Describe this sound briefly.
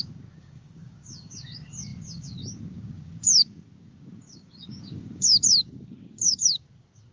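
A white-eye (pleci) gives sharp, high-pitched call notes that fall quickly in pitch, singly and in quick pairs, about fifteen in all, over a low background rumble.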